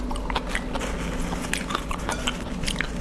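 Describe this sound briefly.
Close-miked mouth sounds of eating shellfish: sucking the meat out of the shells and chewing, with many small wet clicks of lips and teeth throughout.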